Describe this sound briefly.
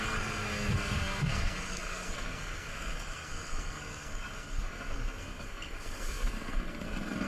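Dirt bike engine running under way, heard close up from a helmet-mounted camera.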